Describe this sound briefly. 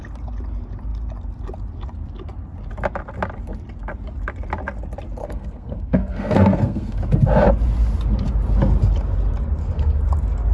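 German shepherd puppy eating raw eggs in their shells and raw chicken.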